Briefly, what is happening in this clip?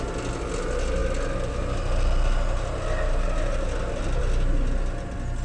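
Ambient sound score: a dense, steady drone of layered sustained tones over a heavy low rumble.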